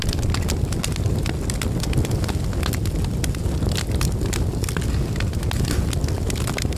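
Wood campfire crackling: a steady low rumble of burning with scattered sharp pops, the loudest about one, three and five seconds in.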